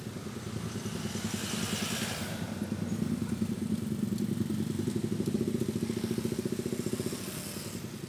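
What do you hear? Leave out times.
Street traffic: motorcycle and car engines running steadily as vehicles pass close by.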